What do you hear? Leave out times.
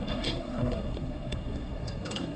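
Small M2.5 screws and brass standoffs clicking and clinking now and then as they are picked from a plastic bowl and fitted into a base plate, over a steady low hum.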